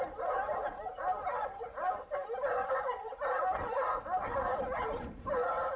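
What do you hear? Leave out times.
A pack of lion hounds baying and bawling without a break, many voices overlapping, as they hold a mountain lion treed.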